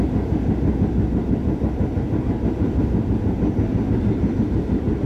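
Staten Island Railway R44 subway car running along the line: a steady low rumble of wheels on rail and traction equipment.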